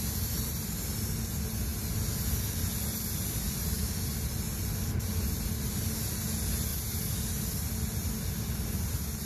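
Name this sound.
spray gun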